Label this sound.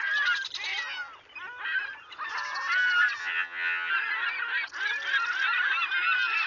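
bird flock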